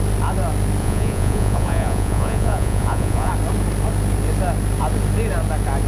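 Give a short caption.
A man talking steadily over a constant low hum, with a thin steady high whine above it.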